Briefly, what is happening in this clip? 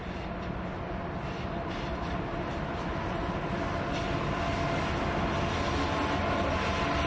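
BNSF freight train's lead diesel locomotives running as the train approaches, getting steadily louder as the locomotives draw near.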